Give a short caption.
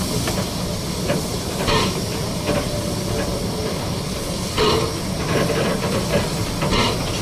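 Steam hissing from the 1925 La Meuse steam locomotive 'Magda'.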